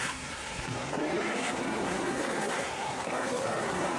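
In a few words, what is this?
skateboard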